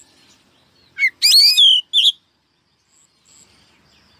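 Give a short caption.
Female oriental magpie-robin calling, a recorded lure call.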